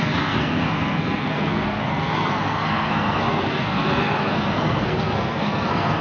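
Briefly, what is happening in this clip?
Electric RC model plane with a 41 mm pancake brushless motor swinging a 15-inch prop, flying past at about half throttle: a steady propeller drone whose tone sweeps slowly as the plane passes.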